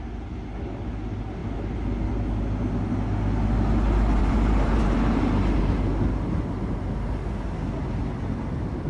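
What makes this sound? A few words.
train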